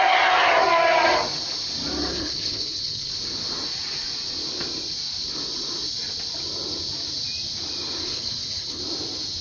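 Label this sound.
elephant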